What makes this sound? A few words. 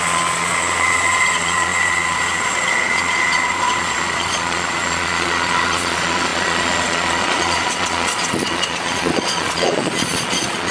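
cane train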